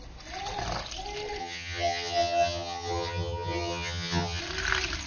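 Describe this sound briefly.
Boiling water poured from a kettle spout onto nettle leaves in a saucepan: a steady splashing stream with repeated short gurgles as the pan fills.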